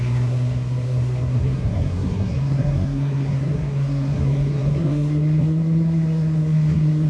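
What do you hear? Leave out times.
Motorboat engine running steadily underway.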